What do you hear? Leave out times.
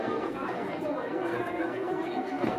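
A crowd of many people talking at once.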